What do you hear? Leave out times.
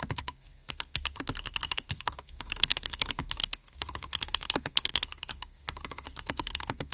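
Custom Dreadnought mechanical keyboard typed on steadily: quick, dense key clacks from lubed Everglide Aqua King linear switches, with a few short breaks in the typing.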